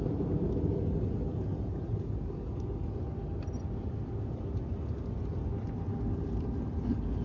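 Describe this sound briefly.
Airliner cabin noise at a window seat: the steady low rumble of engines and rushing air during the descent for landing.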